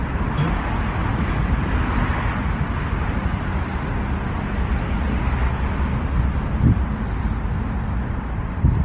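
Steady rush of road traffic noise, with two brief low thumps about six and a half and eight and a half seconds in.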